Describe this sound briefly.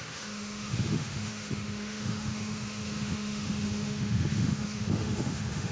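Pressure washer running: a steady motor hum under the hiss of the water jet as the lance sprays an aluminium wheel and tire.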